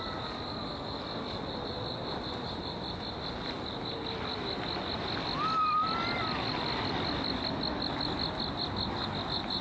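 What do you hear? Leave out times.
Two cats in a standoff, growling in long low wavering tones.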